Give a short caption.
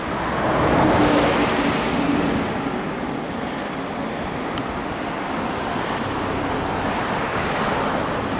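Road traffic passing by: vehicles swell and fade several times over a steady background hum.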